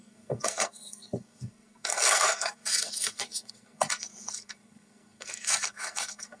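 Tabletop handling of paper seed packets and a china plate of strawberry seeds: scattered light clicks and knocks, with a longer rustle about two and a half seconds in.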